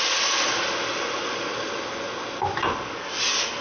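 Water poured onto hot caramelized onions and spices in a stainless steel pot sizzles, hissing loudest at first and dying away over about two seconds. Near the end come two light knocks.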